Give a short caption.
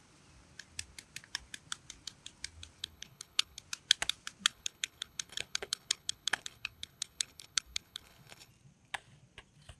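Kitchen knife blade scoring a red onion held in the hand.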